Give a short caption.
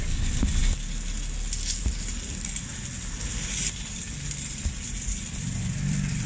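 Gorditas sizzling on a hot flat griddle.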